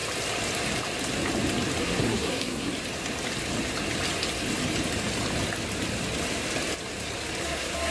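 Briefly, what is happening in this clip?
Heavy rain falling steadily on a tiled roof, with a low rumble that swells and fades underneath.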